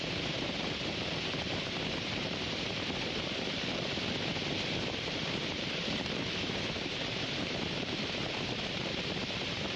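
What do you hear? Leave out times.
Steady rush of wind on the microphone of a moving 2003 Harley-Davidson V-Rod motorcycle, with the bike's engine and road noise blended under it.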